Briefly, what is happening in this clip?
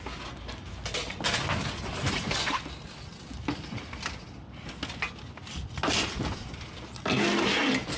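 Metal parts being handled and knocked about: irregular clanks, taps and scrapes.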